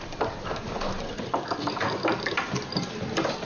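Irregular small clicks and taps of hand work at a fly-tying bench: fingers, thread and small tools being handled while trout flies are tied.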